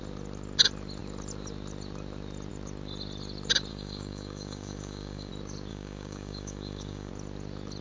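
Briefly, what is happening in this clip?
Inside a nest box: a steady electrical hum runs under faint high begging cheeps of great tit nestlings.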